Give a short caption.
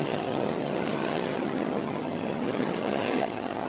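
Double-stack intermodal train's loaded well cars rolling past at speed: a steady, loud rumble of wheels on rail, with repeated clacks as the wheels cross rail joints.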